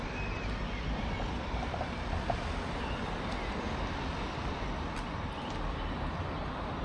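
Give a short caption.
Steady outdoor city background: a low, even rumble of distant traffic, with a couple of faint high chirps.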